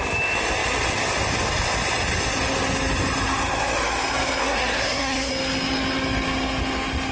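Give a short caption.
Electric RC helicopter (PSG Dynamics Seven, X-Nova brushless motor) spooling up.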